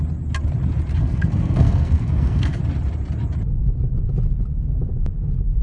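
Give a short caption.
Car driving over a rough, potholed dirt road: a steady low rumble with a few sharp knocks from the suspension, the knocking of worn-out shock absorbers that no longer damp the bumps.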